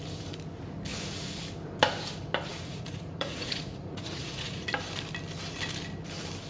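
Crisp, oven-baked phyllo pastry squares being put into small ramekins: dry rustling and crackling that comes in spells, with a few sharp clinks against the dishes.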